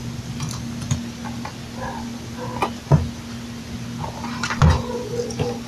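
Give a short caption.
A few separate sharp clicks and light knocks as an analog multimeter and its test leads are handled and set down on a table.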